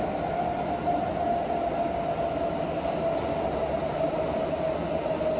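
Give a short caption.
Prague Metro train running through a tunnel, with a steady rumble of wheels on rail. Over it, the drive's whine falls slowly and evenly in pitch as the train slows.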